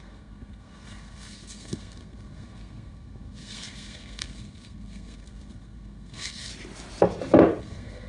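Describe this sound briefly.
Knives with freshly fitted handle scales knocking onto a wooden workbench as they are picked up and laid out, with the paper towel wrapped around the blades rustling in between.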